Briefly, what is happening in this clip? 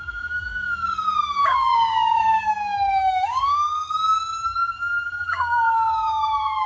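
Emergency vehicle siren wailing.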